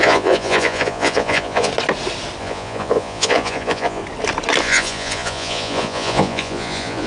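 Scattered clicks and metallic rattles of a Graco 4Ever Extend2Fit car seat's lower-anchor (LATCH) connector and strap hardware being worked onto the car's metal anchor bar behind the seat cushion, with one louder clack about four and a half seconds in.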